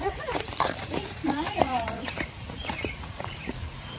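Horse walking on a dirt paddock, its hooves clip-clopping in a slow, uneven walking rhythm, with soft voices talking over it in the first half.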